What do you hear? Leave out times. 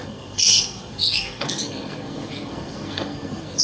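Canon MP198 inkjet printer running a nozzle check print: a quiet steady motor hum.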